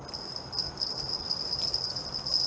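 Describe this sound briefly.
Insect buzzing.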